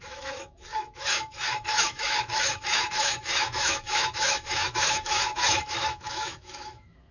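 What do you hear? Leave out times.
Hacksaw cutting through a 5 mm knitting needle clamped in a bench vise.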